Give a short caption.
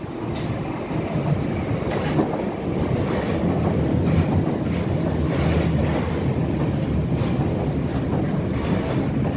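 A Berlin U-Bahn train pulls into an underground station.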